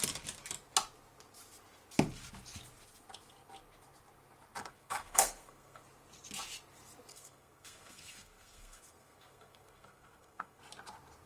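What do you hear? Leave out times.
Clicks and rattles of hard plastic as quick-disconnect prop guards are handled and pushed onto a DJI Phantom 3's motor arms by hand, coming in short bursts with pauses, with several sharp clicks.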